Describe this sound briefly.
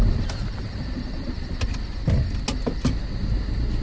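Audi A2 running low and steady as it pulls away.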